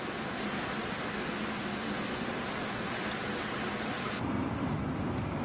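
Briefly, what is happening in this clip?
Riding inside a bus in the rain: a steady hiss of rain and wet tyres on the road over the bus's running rumble.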